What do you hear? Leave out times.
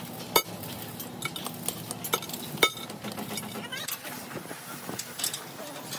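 Hand spreader scraping and tapping filler putty onto the steel drum of a concrete mixer.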